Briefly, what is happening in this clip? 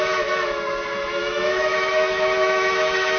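Shay geared steam locomotive's chime whistle blowing a chord of several notes: a faint low rumble.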